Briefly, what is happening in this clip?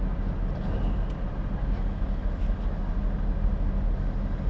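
A Land Rover Defender 90's engine and road noise heard inside its cabin as it drives: a steady low drone.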